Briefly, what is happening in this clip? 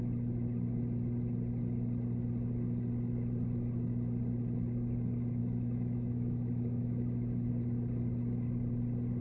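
Steady, even mechanical hum of reef-aquarium water pumps, heard from underwater inside the tank.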